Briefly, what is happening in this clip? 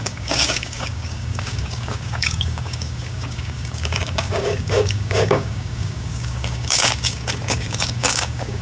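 Someone eating a burrito: chewing.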